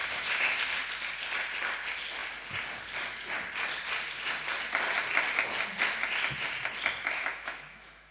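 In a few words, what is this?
applause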